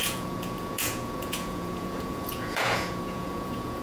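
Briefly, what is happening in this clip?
Crab shells cracking and snapping as crab legs are broken open by hand, in scattered sharp cracks with longer quiet gaps between them.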